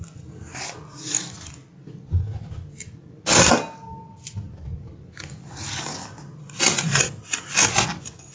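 An air rifle fires once about three and a half seconds in, a single sharp crack, the loudest sound, with a brief ringing tone after it. A few seconds later comes a quick run of sharp clicks, with soft handling rustles before and between.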